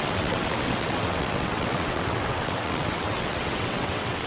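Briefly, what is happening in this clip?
Mountain stream rushing over and between boulders.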